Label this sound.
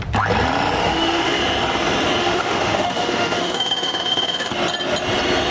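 hand mixer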